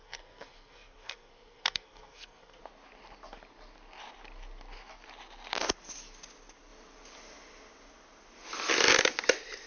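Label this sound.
scraping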